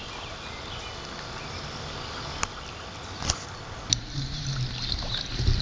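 Outdoor river ambience: a steady wash of noise with a few sharp clicks, and a low hum that comes in about four seconds in.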